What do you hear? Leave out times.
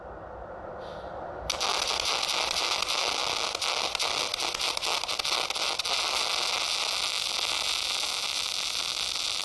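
MAG welding arc crackling and spattering as a steel fillet seam is laid, shielded with argon while CO2 is mixed in little by little from pure argon.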